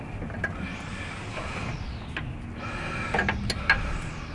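Hand tools working on an old car engine under the hood: scattered sharp metal clicks and clinks, about half a dozen, as a wrench works a part loose. Two swells of rushing noise rise and fade behind them.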